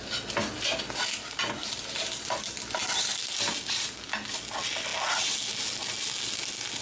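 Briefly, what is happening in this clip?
Omelette frying in a skillet with a soft sizzle.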